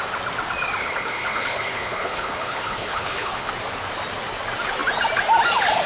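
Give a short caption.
Steady rush of river water with birds calling over it.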